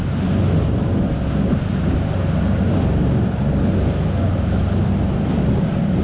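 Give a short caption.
Boat running at speed on open water: wind buffeting the microphone over the rush of spray and water along the hull, with a steady low engine drone underneath.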